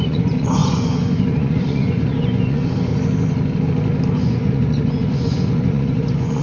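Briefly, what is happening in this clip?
Johnson 9.9 outboard motor running at a steady, even drone while the boat moves along.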